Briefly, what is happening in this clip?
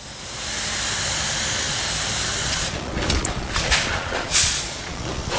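Compressed-air paint spray gun hissing as it sprays paint.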